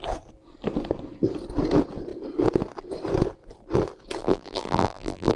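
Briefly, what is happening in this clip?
Close-miked biting and crunching of frozen ice chunks, with chewing: a dense run of crisp crunches one after another.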